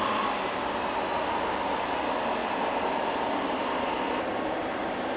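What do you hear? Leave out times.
LL-306 (X500) robot vacuum cleaner running, a steady whirring from its suction motor as it cleans a tiled floor.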